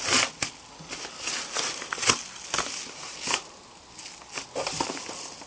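Padded jiffy-bag mailer being torn and pulled open by hand: irregular paper rips and crinkles, thinning out after about four seconds.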